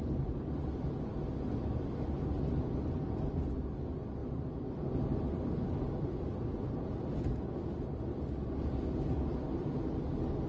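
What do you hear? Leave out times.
Steady road noise inside a Honda Civic cabin at highway speed: a low rumble of tyres and engine that holds even throughout.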